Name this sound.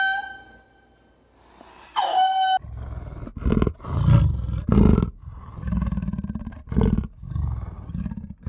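big cat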